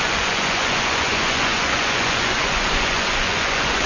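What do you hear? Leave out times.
Steady rushing of a small waterfall.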